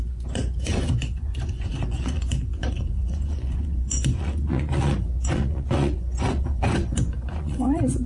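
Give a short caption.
Irregular small clicks and taps of a metal mason-jar lid with a chrome soap pump being handled and fitted on a glass jar, over a steady low hum.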